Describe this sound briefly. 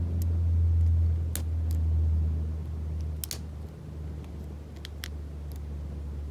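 Metal hook pick clicking against the pins inside a six-pin Abus 72/40 padlock as it is picked under light tension.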